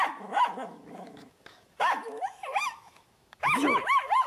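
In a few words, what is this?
dog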